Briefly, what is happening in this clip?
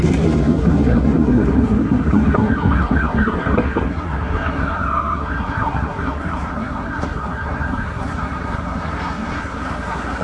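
An emergency-vehicle siren rapidly yelping up and down in pitch.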